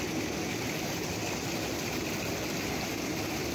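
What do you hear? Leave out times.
Water flowing with a steady rushing sound.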